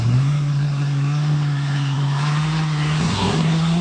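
Ultra4 race car's engine revving as it drives through a muddy water puddle and passes close by, its pitch climbing in steps.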